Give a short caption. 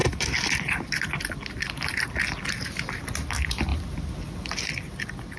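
Cat crunching dry kibble from a bowl.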